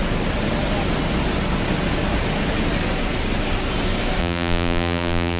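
Goods truck running, a steady even rumble and hiss that does not change.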